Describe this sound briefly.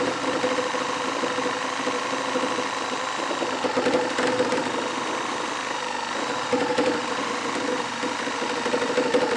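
Milwaukee 2621-20 brushed cordless reciprocating saw with a wood-and-nail blade, cutting through a 6x6 timber post. The motor runs steadily under load, its pitch wavering slightly as the blade bites into the wood.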